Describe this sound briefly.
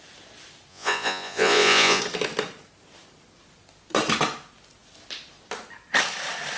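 Hard speculoos cookies tipped from a glass bowl clatter into the steel bowl of a kitchen machine, a clustered run of clicks and knocks. A sharp knock follows.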